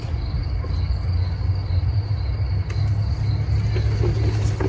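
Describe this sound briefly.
Outdoor summer ambience: insects chirping in a steady, even pulse over a continuous low rumble.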